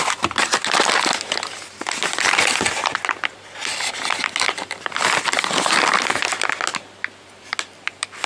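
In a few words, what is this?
plastic packaging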